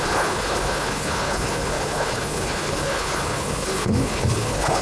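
Steady background hiss and low hum. About four seconds in there is a sharp knock as a sauce bottle is set down on a stainless-steel worktop, followed by a couple of softer knocks.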